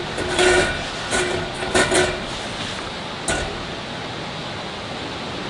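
Metal tongs clinking against a small round wire-mesh grill as slices of beef are laid on it: a few sharp clinks with a brief metallic ring, about half a second in, around one and a half seconds in and once more near the middle. A steady hiss runs underneath.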